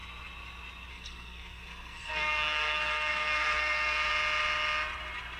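HO-scale ALCO diesel locomotive's QSI Titan sound decoder playing one long air-horn blast of about three seconds, starting near the middle. Under it the decoder's ALCO 244 engine sound and the model's running gear rattle quietly.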